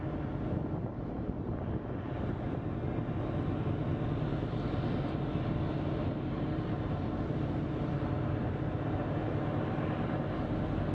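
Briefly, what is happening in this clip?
Marine diesel engines of a tug and a ship manoeuvring close by, a steady low drone, with propeller wash churning the water.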